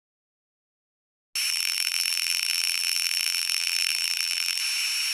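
Craft heat tool blowing hot air: a steady high whine over a rushing hiss, starting abruptly about a second in after total silence. It is heating puff paint so that it lifts into a fluffy texture.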